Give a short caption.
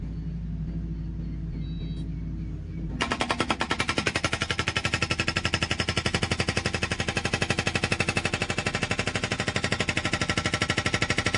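Kubota mini excavator's engine running.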